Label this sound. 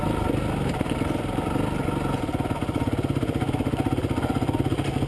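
dirt bike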